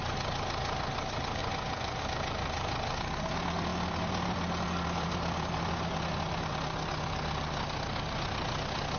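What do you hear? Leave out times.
A truck engine running steadily at an even, unchanging pitch, heavy in the low end, like an idle.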